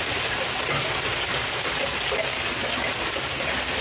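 Hailstorm: a steady, dense hiss of falling hail and rain with many small ticks of hailstones hitting grass and pavement.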